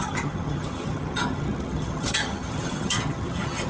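Metal clinks and taps from a chrome exhaust tip being fitted onto a truck's tailpipe: five short sharp clicks about a second apart, the loudest about halfway through, over a steady low background noise.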